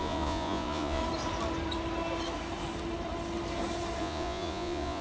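Indian Railways passenger coaches rolling past: a steady low rumble of the train on the track with a steady whine held over it.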